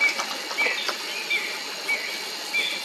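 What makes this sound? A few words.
bird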